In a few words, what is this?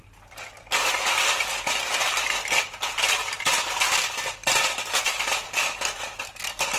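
toy food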